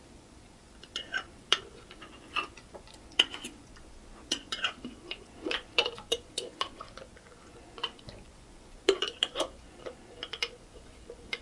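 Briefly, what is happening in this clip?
Metal fork scraping and clinking against the inside of a glass mason jar as bottled venison is dug out into a cast iron skillet, a string of light sharp clicks.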